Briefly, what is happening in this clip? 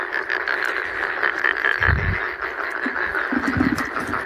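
Dense chorus of many frogs croaking rapidly and continuously.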